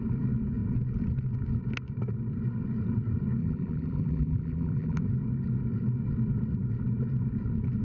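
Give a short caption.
Mountain bike ridden fast along a dirt trail: a steady rumble of tyre noise and wind on the microphone, with scattered sharp knocks and rattles as it goes over bumps.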